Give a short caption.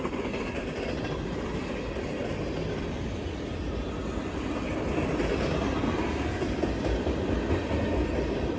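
Freight train's tank cars and covered hopper cars rolling past at close range, wheels running on the rails.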